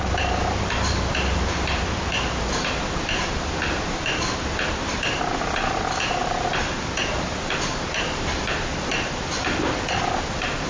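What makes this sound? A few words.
wall clock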